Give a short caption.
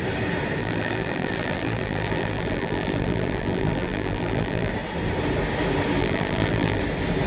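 LHB passenger coaches running past at speed close by: a steady rumble and rattle of wheels on the rails, with scattered clicks and a faint, steady high tone.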